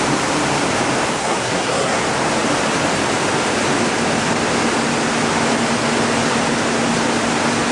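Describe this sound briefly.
Belt-type color sorting machine running while sorting watermelon seeds: a steady, even rushing noise with a faint low hum in it.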